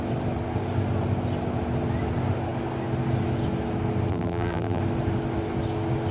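Stretch limousine built on a Dodge Charger, its engine running low and steady as it creeps slowly along the street.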